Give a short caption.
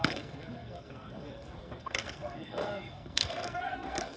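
Ball hockey in play: scattered sharp clacks of sticks hitting the ball and the ball striking the court and boards, over voices of players and spectators calling out.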